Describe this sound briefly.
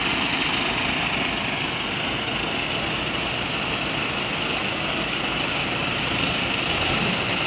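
Diesel engines of several Mahindra farm tractors running steadily as they drive off in a line.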